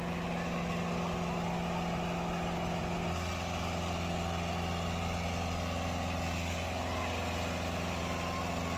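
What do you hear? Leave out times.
HMT 6522 tractor's diesel engine running hard under load as it drags a loaded trolley through loose dirt; the steady engine note grows and eases a few times as the load changes.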